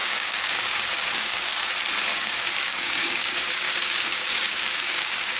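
Thin chicken slices sizzling in a nonstick frying pan in a shallow, bubbling creamy sauce: a steady crackling hiss.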